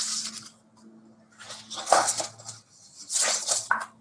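Picture book being handled and its pages turned: three bursts of paper rustling and sliding, with a sharp tap about two seconds in.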